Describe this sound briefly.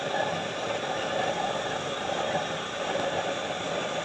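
Heavy-duty waste-oil burner with a 9-inch chamber burning at a full blue flame: a steady rushing of fan-blown air and flame. One sharp click sounds late on.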